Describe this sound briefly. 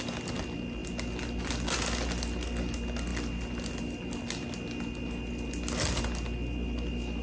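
Plastic oven bag crinkling faintly as it is handled.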